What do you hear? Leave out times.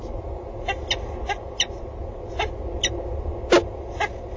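Steady low rumble of wind buffeting an outdoor camera microphone, overlaid with irregular sharp clicks and ticks.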